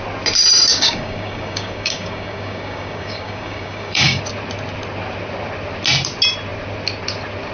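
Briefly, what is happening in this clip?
Hand-held compound metal snips (tin snips) cutting thin mild steel plate.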